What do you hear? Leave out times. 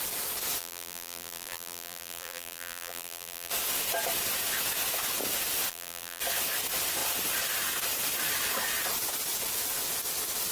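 Sliced mushrooms sizzling in sauce in a nonstick frying pan: a steady hiss with scattered small pops and crackles.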